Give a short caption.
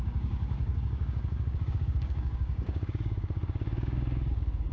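Royal Enfield Scram 411's single-cylinder engine running steadily while the bike is ridden over grass, heard from the handlebars, with no big revs.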